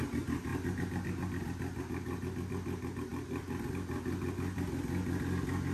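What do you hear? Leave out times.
Dodge Neon SRT-4's turbocharged 2.4-litre four-cylinder engine idling, a steady low drone with a quick pulsing beat.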